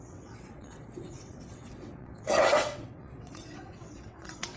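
Steel bicycle cassette sprockets clinking and clattering against a metal biscuit tin as they are put into it, with one loud clatter about two and a half seconds in, a few light ticks, and another clatter near the end.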